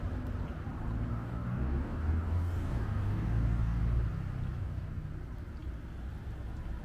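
Banana fritters deep-frying in a wok of hot oil, a steady bubbling hiss, over an uneven low rumble.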